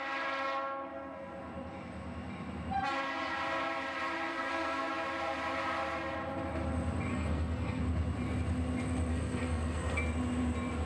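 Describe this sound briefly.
Freight train boxcars rolling past, with a steady rumble and clatter of wheels on rail.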